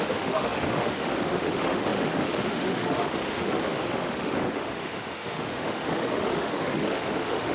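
A CF-18 Hornet's twin General Electric F404 turbofans running at taxi power as the jet rolls along: a steady rushing roar, with a faint high whine joining about halfway through.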